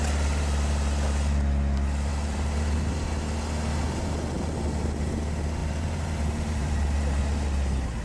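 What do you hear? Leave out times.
Sport motorcycle engine running at idle and low revs, with a steady noise haze over the microphone.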